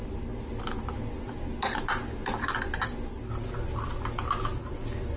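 Metal spoon clicking against a glass coffee mug: a few light, quick taps, most of them bunched about two to three seconds in, then one faint tap later.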